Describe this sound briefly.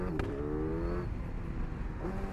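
Kawasaki Ninja 1000's inline-four engine, on a stock exhaust with Black Widow headers, accelerating hard. Its revs rise and drop back at quick-shifter upshifts.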